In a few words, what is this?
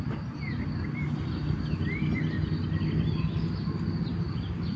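birds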